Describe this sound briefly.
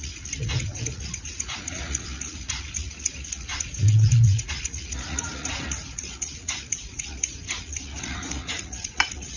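Westclox Conductor pocket watch's pin-lever movement ticking quickly and evenly, faint. A few soft low thumps from the watch being handled stand out.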